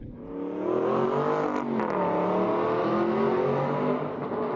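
2012 Aston Martin V8 Vantage S's 4.7-litre V8 accelerating hard, its note climbing in pitch from about half a second in, dipping briefly at an upshift about two seconds in, then climbing again.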